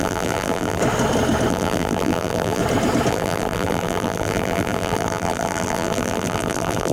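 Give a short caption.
Small boat motor running steadily at low speed, a fast even pulsing chug.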